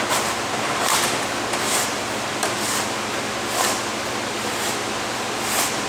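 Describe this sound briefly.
Steady whoosh of shop fans, with scattered brief rustles, scrapes and clicks as a fish tape and wire are worked through a kayak's hull.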